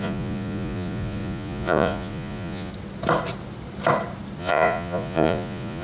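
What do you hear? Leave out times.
Kitchen knife chopping kimchi on a wooden cutting board.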